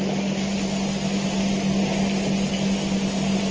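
Steady low electrical hum with a faint even hiss behind it.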